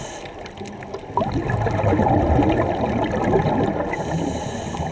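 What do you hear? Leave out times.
Scuba diver's regulator breathing heard underwater. About six breaths.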